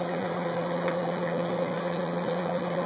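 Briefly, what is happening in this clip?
Aquarium pump running steadily: a constant low hum under an even hiss, with a few faint ticks.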